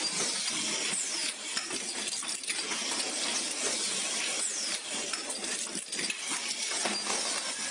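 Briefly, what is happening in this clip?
Automatic deep groove ball bearing assembly machine running: a steady, dense metallic clinking and clicking of steel bearing rings and balls being fed and moved through the stations.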